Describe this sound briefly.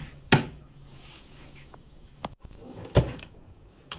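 Metal spoon clinking and scraping against steel containers while ground rice flour is scooped out.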